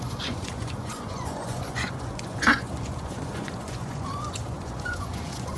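Young puppies giving a few short yips and small high squeaks, with one louder sharp yip a little before the middle.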